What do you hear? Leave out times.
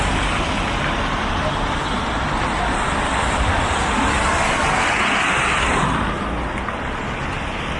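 Road traffic on a wet road.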